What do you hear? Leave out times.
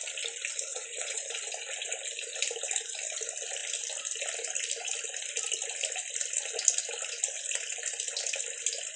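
Water pouring in thin streams from pot to pot in a tiered pot fountain, splashing steadily into the pools of water below.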